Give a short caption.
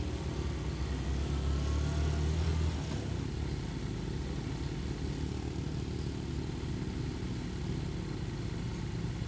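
Motorcycle engine running at road speed with a steady low drone and rushing road noise.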